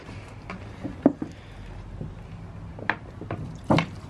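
Sunglasses being handled and dipped into a plastic tub of cleaning liquid: a few short clicks and small splashes, the sharpest about a second in, over a steady low hum.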